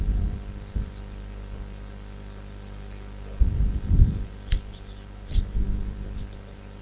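Pen stylus knocking and clicking on a writing tablet while handwriting, heard as a few dull low thumps and a couple of light clicks over a steady low electrical hum.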